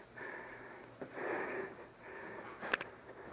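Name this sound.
breathing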